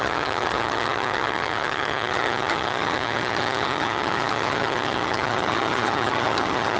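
Distant Airbus A380 on final approach, its four Rolls-Royce Trent 900 jet engines a steady rumble that grows slowly louder as it nears.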